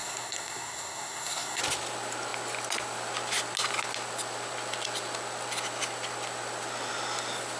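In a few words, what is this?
phone housing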